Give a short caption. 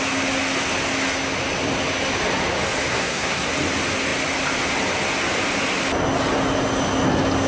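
Plywood mill machinery running: the steady noise and hum of a veneer peeling and conveying line.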